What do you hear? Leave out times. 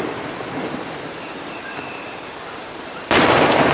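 Two distant aerial firework shells bursting.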